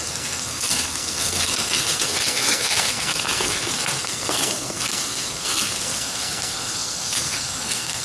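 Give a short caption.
Dry leaf litter rustling and crackling under scrambling macaques over a faint steady hiss.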